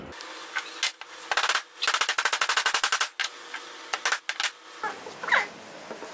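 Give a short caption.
Rapid series of sharp wooden knocks as the hatchet, held head-up, has its handle rapped on the workbench to seat the head. The knocks come in bursts.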